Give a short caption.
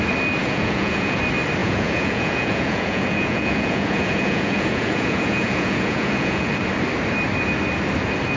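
Steady background noise of a large factory hall: a mechanical rush with a low hum and a thin, high steady whine.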